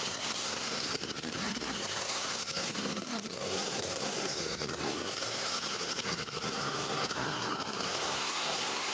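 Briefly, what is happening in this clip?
A RYOBI petrol hedge cutter's small engine running.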